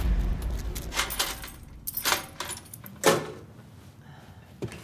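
A low street rumble in the first second, then a few short, sharp clinks and rattles of small hard objects being handled, about a second apart.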